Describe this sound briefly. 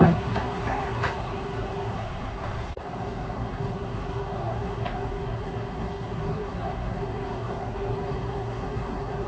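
Steady mechanical room hum with a constant tone, like an air conditioner, broken by a few scattered knocks and thumps.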